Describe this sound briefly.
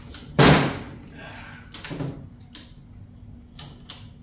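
Motorcycle transmission on a workbench being shifted by hand through its gears: a series of irregular sharp metal clunks and clicks from the shifter and shift cam.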